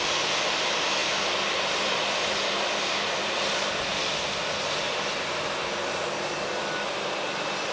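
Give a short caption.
Airbus A320's two turbofan engines running steadily at taxi power: an even rush of jet noise with a thin whine above it.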